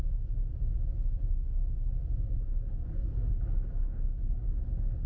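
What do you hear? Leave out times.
Steady low rumble of a passenger ferry's engines under way.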